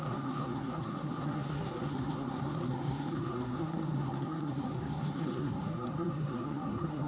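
Steady mechanical hum of a running Camp Chef SmokePro SG24 pellet grill, its fan blowing the fire, holding an even level and pitch.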